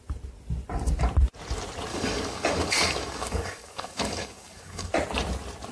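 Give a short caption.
Spatula scraping and knocking against a cooking pot as chicken pieces and softened tomatoes are stirred, with wet stirring sounds.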